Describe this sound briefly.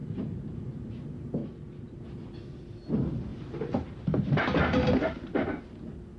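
Steady low hum inside a train compartment.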